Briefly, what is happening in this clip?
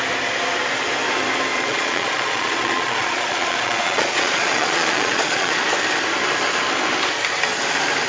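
iRobot Roomba 675 robot vacuum running on carpet: the steady whir of its suction fan and brushes.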